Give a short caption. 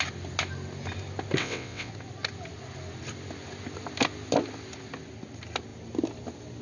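Collapsible plastic-and-silicone bucket being pulled open by hand: a series of sharp clicks and pops.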